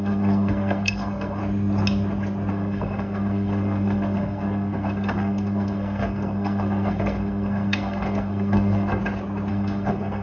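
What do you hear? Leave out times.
Front-loading washing machine tumbling a wet load during the wash: a steady motor hum with the swish of clothes and water in the drum and scattered light clicks.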